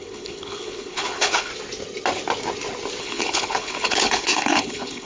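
Aluminium pressure cooker and its lid being handled: several metallic clinks and clatters, busiest about three and a half to four and a half seconds in, as the cooker is closed to boil the vegetables, over a steady hum.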